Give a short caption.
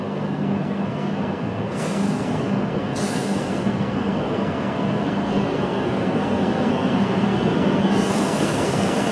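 Double-deck Stadler KISS electric multiple unit (Aeroexpress ESh2) approaching and running past.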